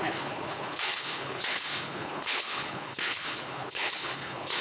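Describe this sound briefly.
Staple gun firing staples in quick runs of sharp snaps with short pauses between, fastening wire mesh to a wooden frame.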